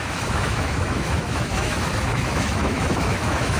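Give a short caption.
Wind buffeting the microphone on the deck of a moving sailing catamaran: a steady low rumble with a hiss over it.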